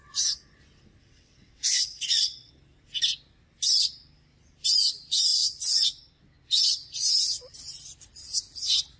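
Infant macaque crying: repeated short, shrill screams, a few at first, then coming in quick clusters from about one and a half seconds in.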